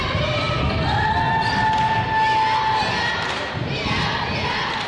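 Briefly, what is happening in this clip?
Crowd shouting and cheering in a large basketball arena, with the ball bouncing on the hardwood court.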